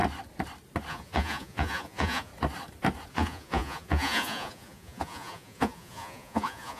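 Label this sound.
squeegee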